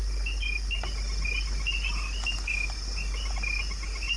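Night-time forest insects chirping: short, high notes repeating several times a second over a steady high hiss and a low hum.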